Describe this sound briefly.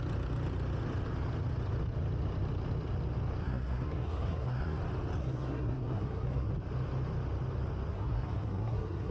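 Honda Beat scooter's single-cylinder engine running under way through town traffic.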